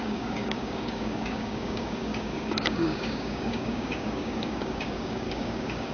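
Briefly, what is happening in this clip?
Clockwork movement of a carved wooden Black Forest church clock ticking steadily over a steady low hum.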